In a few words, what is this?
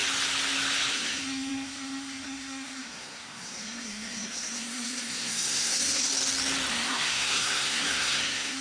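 model train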